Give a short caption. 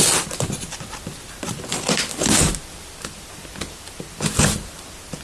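Small blade cutting and scraping through packing tape on a cardboard parcel, in several short scratchy strokes.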